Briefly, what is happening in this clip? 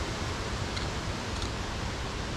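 Steady rustling hiss.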